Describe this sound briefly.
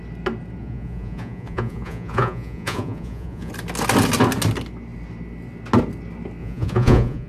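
Refrigerator being opened and its contents handled.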